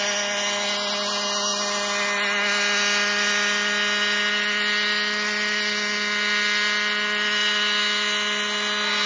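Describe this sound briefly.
Radio-controlled scale Robinson R22 model helicopter in flight. Its motor and rotors give a steady drone with a row of higher overtones at constant pitch.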